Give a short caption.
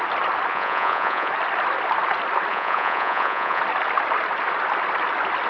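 Shallow stream running over rocks and a small cascade: a steady, even rush and babble of water that does not change.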